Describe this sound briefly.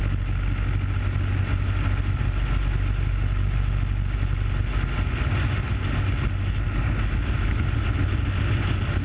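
Onboard sound of a Briggs & Stratton Animal single-cylinder four-stroke kart engine running steadily at high revs, with heavy wind rumble on the microphone.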